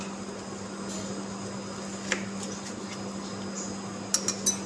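Kitchen knife slicing through a steamed colocasia leaf roll and striking the steel plate beneath: one sharp click about two seconds in and a quick run of three clicks near the end, over a steady low hum.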